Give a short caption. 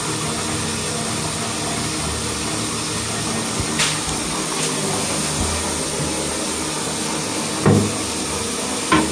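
Dudley Elite low-level cistern refilling after a flush.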